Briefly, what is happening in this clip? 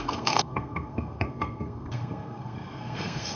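Light metallic clicks and taps of a thin metal stirrer against a steel spoon while mixing a small dose of medicine.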